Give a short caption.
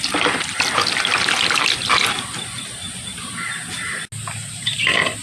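Water splashing and sloshing as a hand swishes cauliflower florets around in a plastic basin.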